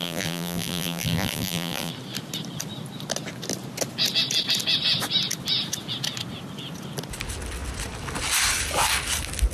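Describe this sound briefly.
A knife blade whittling a small wooden twig into a spoon: a run of short, light scraping clicks as shavings come off.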